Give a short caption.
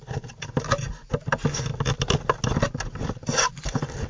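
Handling noise on a trail camera's own microphone as it is being mounted: close scraping, rubbing and irregular knocks of hands working on the camera.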